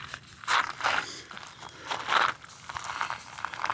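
A man coughing a few short times, the coughs brought on by cold air.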